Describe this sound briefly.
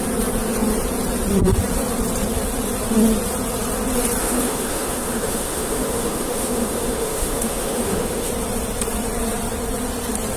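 Many Africanized honey bees buzzing steadily as they forage for pollen on palm flowers, a continuous low hum of wingbeats.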